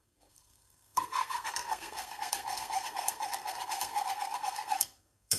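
Wire whisk stirring hot dark sauce in a stone-coated saucepan: a fast, rhythmic scraping swish for about four seconds, then a few quick taps.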